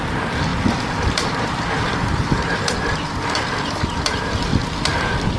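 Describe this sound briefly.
Bicycle rolling on an asphalt road, picked up by a bike-mounted camera.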